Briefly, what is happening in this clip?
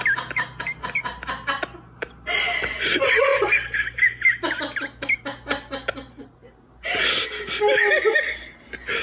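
People laughing and giggling in several bursts, with quieter gaps between.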